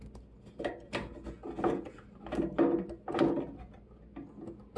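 Handling noise from a microwave's high-voltage capacitor and its wiring being moved about in the open sheet-metal chassis: about five short bursts of rubbing and scraping, then a few light clicks near the end.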